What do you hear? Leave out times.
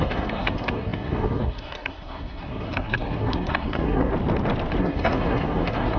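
Wind rushing over the microphone while a mountain bike rattles and its tyres crackle over a rough dirt trail at speed, with a constant patter of small clicks and knocks.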